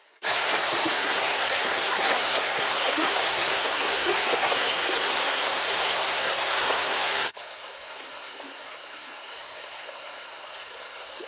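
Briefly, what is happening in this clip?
Flowing water of a stream and small waterfall, a steady rushing hiss.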